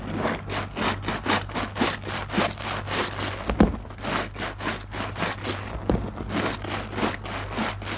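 Wet squelching and squishing of a soapy IKEA mesh loofah being squeezed and kneaded by hands in thick foam and suds, in quick strokes about two to three a second, with one louder squelch about three and a half seconds in.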